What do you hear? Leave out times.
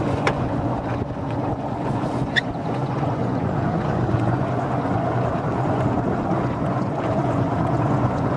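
Outboard motor on a Skeeter bass boat running steadily under way.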